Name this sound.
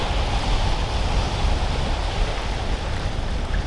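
ocean waves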